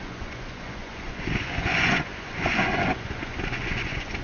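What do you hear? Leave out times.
Footsteps scuffing over rock and dry leaves.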